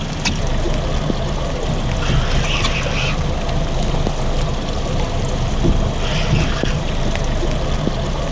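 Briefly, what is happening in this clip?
Steady rain and a boat's outboard idling, with a spinning reel cranked in short spells several times as a hooked fish is reeled in on a bent rod.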